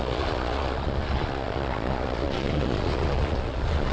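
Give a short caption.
Wind buffeting the microphone over surf washing against a jetty. It is a steady rushing noise with a heavy low rumble.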